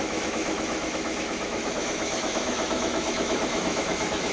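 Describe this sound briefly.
Sawmill machinery running steadily: a continuous engine-like hum with a strong, high hiss over it.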